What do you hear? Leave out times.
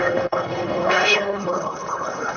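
Voices of a walking crowd talking in the street.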